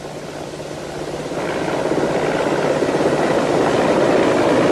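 Helicopter engine and rotor noise heard from inside the cabin, swelling from about one and a half seconds in and growing steadily louder, over a faint steady low hum.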